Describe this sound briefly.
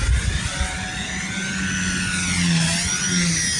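WLToys V977 RC helicopter's brushless electric motor and rotor whining, the pitch swooping up and down again and again as it throws 3D manoeuvres.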